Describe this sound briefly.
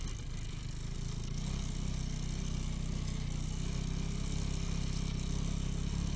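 All-wheel-drive motorcycle's engine running steadily under load while the bike rides through deep snow.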